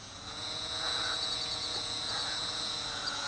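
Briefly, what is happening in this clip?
Lishitoys L6059 toy quadcopter's motors and propellers humming faintly from high overhead as it comes down, the pitch wavering slightly, with a steady high tone throughout.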